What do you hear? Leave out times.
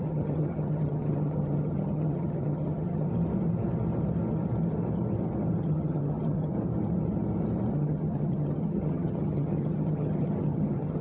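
Steady road and engine noise of a car cruising on an expressway, heard from inside the cabin.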